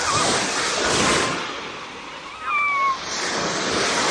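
Sea waves breaking and washing up the shore in two swells, one about a second in and another near the end. About three seconds in, a short high call slides down in pitch.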